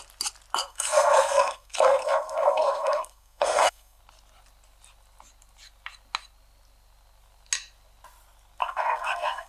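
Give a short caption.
Udon noodles being stirred in a frying pan with an egg and cheese carbonara sauce, the utensil scraping against the pan as the sauce is worked until thick and glossy. The stirring comes in three spells of quick strokes.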